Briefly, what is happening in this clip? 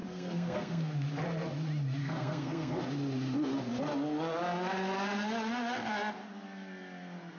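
Race car's engine revving hard, its pitch climbing and falling repeatedly with gear changes and lifts for the corners.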